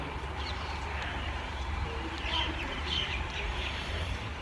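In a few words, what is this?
bird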